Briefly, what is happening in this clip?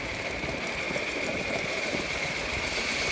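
Live-steam miniature locomotive pulling a ride-on train along a raised track, its running noise and wheels on the rails carrying a steady high-pitched ringing.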